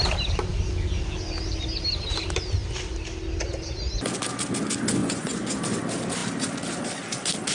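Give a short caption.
Wind rumbling on the microphone, with small birds chirping repeatedly.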